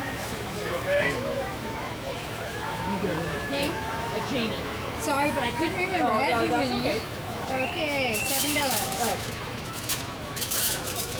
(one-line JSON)
{"title": "neoscenes: parade from hot dog stand", "latitude": "34.54", "longitude": "-112.47", "altitude": "1626", "timezone": "Europe/Berlin"}